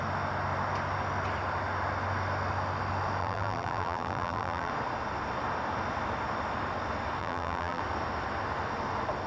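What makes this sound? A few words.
road traffic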